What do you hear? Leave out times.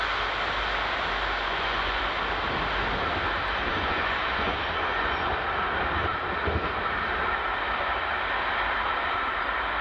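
V/Line N-class diesel locomotive passing at speed with a passenger train.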